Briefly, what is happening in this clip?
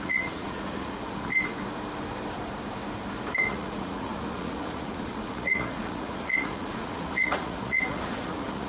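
Sam4S NR-510F cash register giving a short, high beep for each key pressed as a product name is typed on its flat alpha keyboard.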